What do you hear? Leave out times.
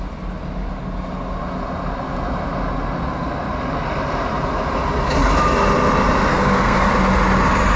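Mercedes-Benz Actros diesel semi-truck approaching and driving past.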